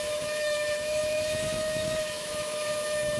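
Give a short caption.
CNC router spindle running while its bit cuts a shallow groove into MDF, giving a steady high whine.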